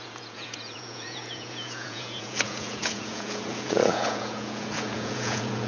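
A steady low hum that grows louder from about halfway through, with faint short high chirps in the first half and a single click partway in.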